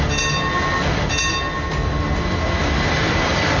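A tram running along its rails in a steady rumble, with two short high-pitched tones about half a second and one and a half seconds in.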